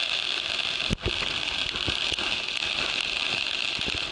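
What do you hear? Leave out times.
Ground fountain fireworks spraying sparks with a steady hissing crackle.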